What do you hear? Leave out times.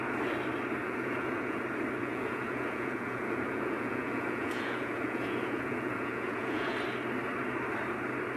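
Steady road, tyre and engine noise heard inside a car's cabin at motorway speed, with a constant low hum and a few brief faint ticks.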